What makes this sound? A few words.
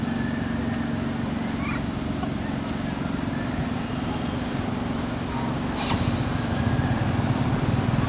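voices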